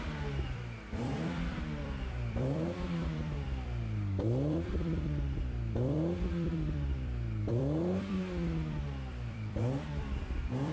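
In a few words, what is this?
car exhaust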